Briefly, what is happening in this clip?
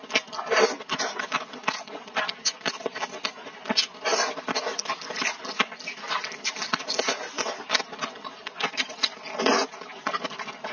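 Close-miked eating sounds: wet chewing and lip smacks on spicy fish balls.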